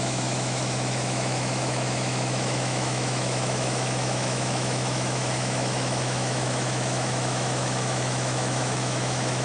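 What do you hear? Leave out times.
Seaplane's propeller engine droning steadily in climbing flight, heard from inside the cabin.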